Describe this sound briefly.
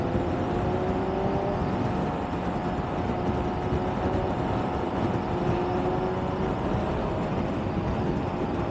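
Motorcycle running at high, steady speed: heavy wind rush over the helmet or bike-mounted microphone.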